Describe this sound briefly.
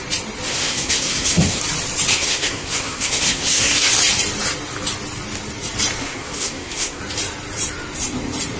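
Knife slicing an onion held in the hand, thin slices dropping into a pan.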